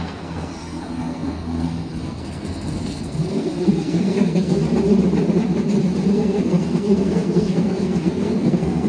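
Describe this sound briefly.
Hamburg U-Bahn train running past at close range along the platform.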